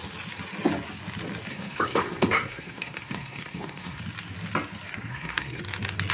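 Cooked rice being stirred and tossed with fried vegetables in a hot steel kadai: a steady sizzle, with scattered scrapes and clicks of the stirring utensil against the pan.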